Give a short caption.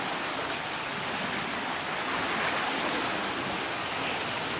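Sea surf washing on the shore.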